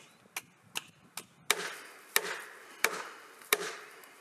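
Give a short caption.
Small axe chopping into a split half of a fresh ash log, each blow a sharp crack into the wood.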